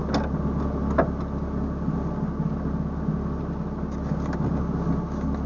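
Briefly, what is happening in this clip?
Car engine idling steadily, heard from inside the cabin of the stationary car.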